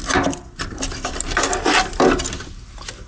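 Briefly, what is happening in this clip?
Clicks, knocks and scraping as a metal-can 30/3 µF dual run capacitor is worked out of its mounting clip inside a PTAC unit's sheet-metal housing.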